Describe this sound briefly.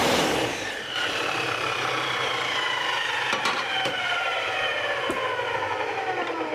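Bench saw with a 100-tooth blade cutting a 6 mm aluminium plate.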